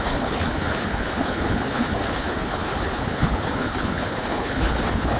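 Shallow creek water rushing steadily over a fallen log and a gravel bed, an even, constant sound of flowing water.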